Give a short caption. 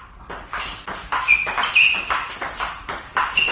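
Table tennis rally.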